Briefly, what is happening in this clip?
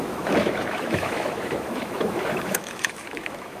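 Water lapping and slapping irregularly against the hull of a small open boat, with wind buffeting the microphone.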